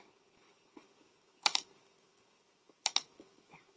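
Computer mouse clicking against near silence: a faint click just after the start, then two sharper clicks about a second and a half apart, each a quick double tick.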